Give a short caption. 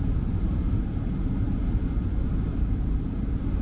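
Boeing 767-300's jet engines heard from inside the cabin at high thrust during the takeoff climb: a steady, heavy low rumble with a few faint steady whining tones above it.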